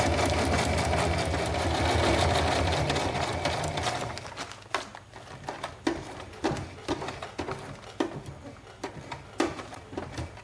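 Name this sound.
sewing machine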